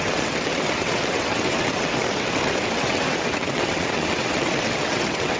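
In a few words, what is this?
rain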